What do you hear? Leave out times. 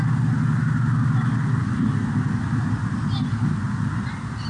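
A few faint bird chirps, short rising-and-falling calls, over a low steady rumble.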